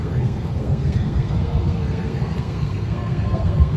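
Roadside street ambience: steady rumble of road traffic running by, with faint voices.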